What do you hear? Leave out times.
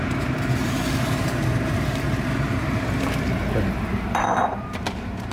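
Steady kitchen hum under hot pho broth being ladled into a bowl.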